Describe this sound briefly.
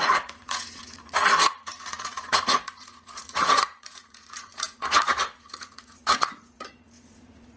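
Plastic bottle being worked through a homemade bottle-cap cordage cutter, its knife blade slicing the bottle wall into a strip.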